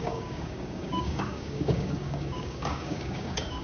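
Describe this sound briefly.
Supermarket checkout barcode scanner giving several short beeps as items are scanned, with scattered clicks and knocks of cans and groceries being handled against a steady store background.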